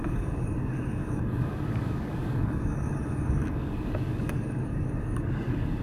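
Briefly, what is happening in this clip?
Steady low rumble of a car's engine and cabin noise, heard from inside the car.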